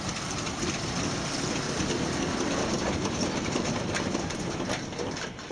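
MAN truck and its covered grain trailer driving across a harvested field, the engine running and the trailer body and running gear rattling loudly over the rough stubble. The noise drops away over the last second.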